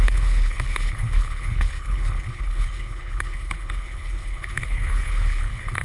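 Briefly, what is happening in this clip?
Low rumble of wind buffeting and tyre noise at a bumper-mounted camera on a 1999 Miata rolling slowly. It dies down as the car comes to a stop, with a few sharp knocks along the way.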